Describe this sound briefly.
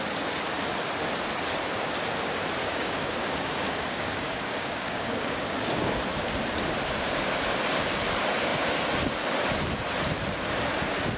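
Torrential rain driven by strong wind.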